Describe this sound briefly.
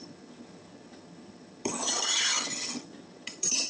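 A metal fork scraping and clinking against a stainless steel saucepan as it fluffs cooked couscous, in irregular sharp clinks and short scraping runs.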